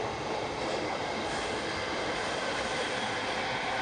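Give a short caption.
Electric commuter train running past on the tracks close by, with rumble and wheel noise.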